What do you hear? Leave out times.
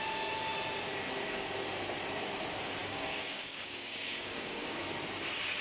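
Steady machine-shop noise from running CNC machining centres: a constant high hiss over a low hum.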